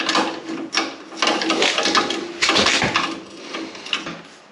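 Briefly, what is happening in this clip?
Irregular metallic clicks, clanks and scraping of a hand tool working on a UTV's front coilover shock, turning its spring preload collar.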